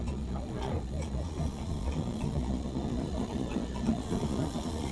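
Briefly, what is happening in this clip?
Steam locomotive at close range: a steady low rumble with steam hissing.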